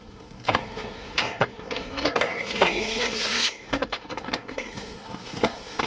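Skis knocking and scraping on a metal stair handrail: a run of sharp clacks, with a harsh grinding scrape lasting about a second and a half a little past two seconds in.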